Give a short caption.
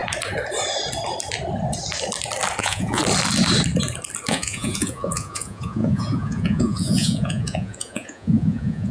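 Wind buffeting the microphone on an open beach, over the wash of surf, with many scattered sharp clicks and taps.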